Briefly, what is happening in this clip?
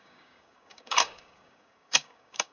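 Five or so sharp clicks and knocks of equipment being handled close to the microphone.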